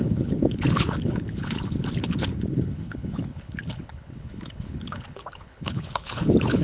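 Hands squelching and splashing in shallow muddy water while feeling for fish, with many small wet clicks and slaps. Low gusty rumbles of wind on the microphone come at the start and again near the end.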